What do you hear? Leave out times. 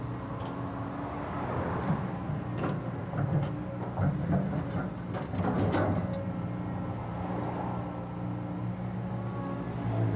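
Caterpillar hydraulic excavator's diesel engine running steadily under hydraulic load as it digs and swings.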